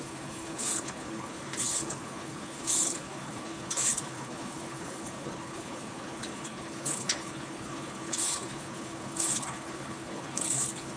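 Hand ratchet wrench tightening a bolt, its pawl clicking in a short burst on each return stroke, about once a second, with a pause of about three seconds midway. A steady hum runs underneath.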